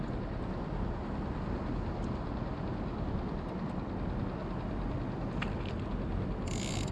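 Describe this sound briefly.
Small outboard motor of a one-person skiff running steadily under way, with wind and water noise.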